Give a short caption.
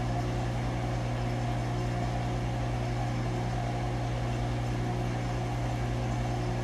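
Steady low mechanical hum of running aquarium equipment.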